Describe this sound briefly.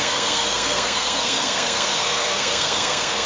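Vacuum cleaner running steadily with its hose nozzle held against a duck's feathers: an even rushing hiss of suction over a faint motor hum.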